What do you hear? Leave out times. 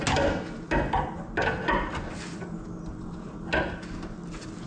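Scattered clicks and clanks of a wrench on the brass fittings while the corrugated stainless water supply lines are tightened on top of a water heater, over a low steady hum.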